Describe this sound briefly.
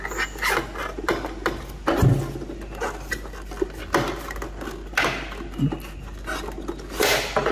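Plastic drip tray and used-capsule container of a Nespresso Lattissima Touch coffee machine being handled and pushed back into place: a series of irregular plastic clicks, knocks and rubs.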